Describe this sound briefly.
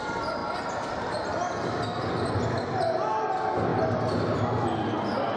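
Basketball game in a gymnasium: a steady murmur of crowd chatter with a basketball bouncing on the wooden court, echoing in the large hall.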